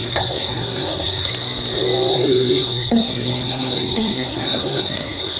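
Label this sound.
mongoose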